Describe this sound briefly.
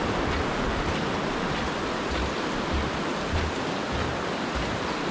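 Steady rushing outdoor noise of wind and the river in the gorge below.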